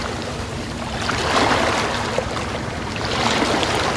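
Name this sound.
water waves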